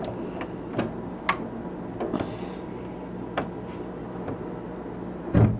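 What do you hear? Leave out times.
A steady high insect drone.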